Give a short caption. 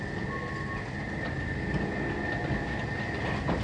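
Narrow-gauge steam train, a Saxon IV K locomotive and its coaches, rolling past close by, with a steady high wheel squeal from the curve and clicks over the rail joints.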